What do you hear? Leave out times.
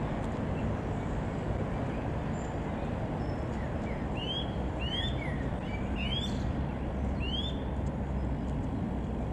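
Eurasian nuthatch calling.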